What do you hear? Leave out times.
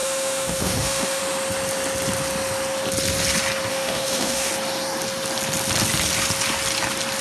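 Vacuum cleaner running steadily with a high, even whine over its rushing suction, with scattered light knocks as the attachment tool works over a pile of spilled debris on carpet.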